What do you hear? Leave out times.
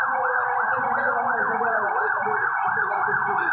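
Fire engine siren sounding continuously in a fast warble.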